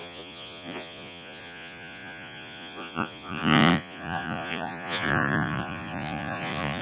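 A man in trance making animal-like growling cries, with a loud outburst about three and a half seconds in; those present take him to be possessed by a white tiger spirit.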